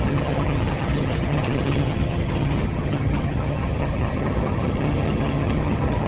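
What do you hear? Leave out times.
Freight train's open-top hopper and gondola cars rolling past, a steady rumble of steel wheels on rail.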